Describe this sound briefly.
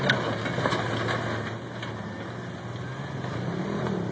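4x4 engine running steadily at low revs, with scattered knocks and clicks as a lifted Jeep Cherokee on mud tyres crawls up a rocky trail.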